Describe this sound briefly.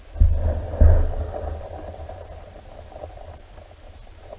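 Muffled underwater sound picked up by a camera in a waterproof housing.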